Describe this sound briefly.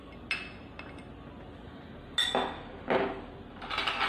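Slotted steel spoon clinking against a glass cup and glass bowl as ground chilli powder is scraped out.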